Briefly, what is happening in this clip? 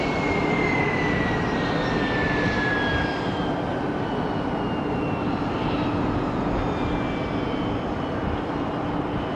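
Jet airliner engines.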